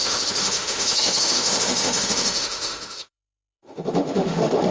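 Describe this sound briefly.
Pencil scratching and rubbing on paper in quick, dense strokes.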